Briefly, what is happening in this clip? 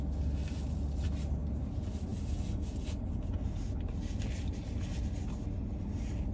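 A man quietly chewing a bite of sandwich and rubbing a paper napkin over his mouth, with a few faint clicks and rustles.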